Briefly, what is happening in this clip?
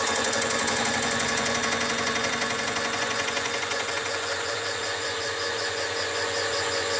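Milling machine running steadily while cutting gear teeth with a 32 DP gear cutter.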